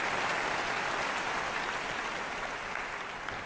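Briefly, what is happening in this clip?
Crowd applauding.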